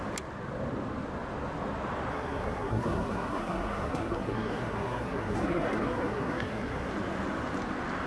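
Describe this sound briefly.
Steady outdoor background noise of road traffic, swelling now and then, with a few sharp small clicks.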